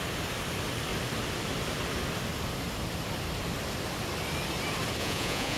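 Steady rushing of a fast, muddy river running over rocks, growing a little louder near the end.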